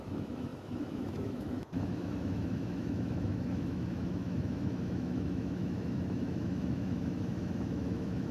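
Engine and road noise inside a moving vehicle: a steady low drone, broken by a brief dip about two seconds in.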